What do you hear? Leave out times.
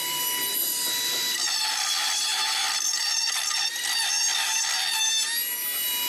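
Metal tool scraping old gasket material out of the deep sealing groove of an engine oil pan, the scraping squealing in high tones that slide up and down, with brief pauses between strokes.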